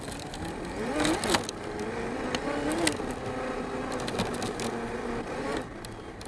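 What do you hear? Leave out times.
Arrma Mojave 6s RC truck's brushless motor whining, its pitch rising and falling with the throttle, with repeated knocks as the truck bounces over rough ground and the tyres scraping on dirt.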